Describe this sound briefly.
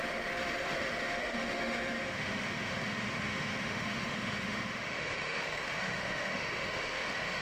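Electric hand mixer running steadily, its twin beaters whipping egg whites and sugar into meringue in a glass bowl.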